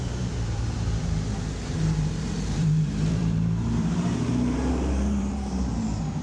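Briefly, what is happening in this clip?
Road traffic.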